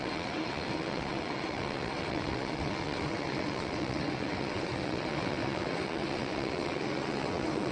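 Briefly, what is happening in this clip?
Airbus A310-308F freighter's General Electric CF6-80C2 turbofans at taxi power as the jet rolls past.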